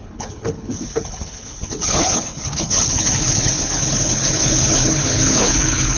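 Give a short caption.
Automatic nail counting and boxing machine running: a steady mechanical hum with long stretches of loud hiss.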